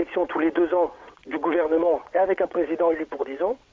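Speech only: a listener talking on continuously, his voice narrow and cut off at the top as over a telephone line.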